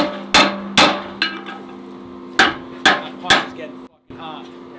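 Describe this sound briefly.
Hand hammer striking a steel hammer-eye drift to drive it through a red-hot 1045 steel billet.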